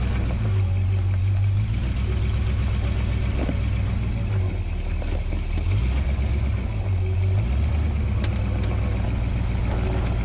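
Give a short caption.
Off-road 4x4's engine working at low revs on a trail, its pitch rising and falling with the throttle.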